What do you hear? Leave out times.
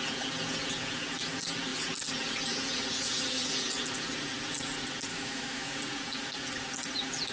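Eurasian tree sparrows pecking seed from plastic cups: many quick, light, irregular clicks and taps of beaks and feet on the plastic.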